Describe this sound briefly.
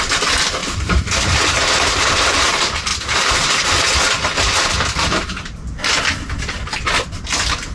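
Rustling and shuffling of things being handled and sorted in cardboard boxes, in long stretches with short pauses and a few light knocks.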